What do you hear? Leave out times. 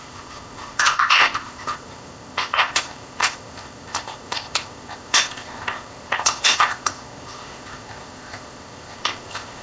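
Light metallic clicks and clinks in irregular clusters, from a hand tool working the screws that hold a wooden table's legs while they are tightened.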